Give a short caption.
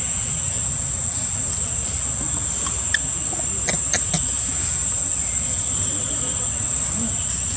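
Insects droning in one steady, high-pitched tone.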